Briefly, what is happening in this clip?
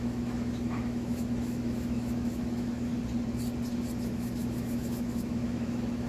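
Steady machine hum, one even tone over a low rumble, like a fan or room appliance running, with a few faint light ticks from the work on the table.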